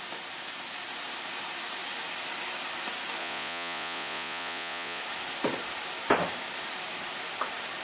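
Diced vegetables sizzling steadily in a hot skillet with a splash of soy sauce. About five and a half and six and a half seconds in come a few small knocks.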